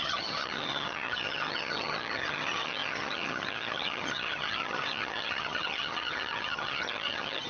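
Many birds calling at once in a dense, overlapping chatter of short calls, with a brief break near the end.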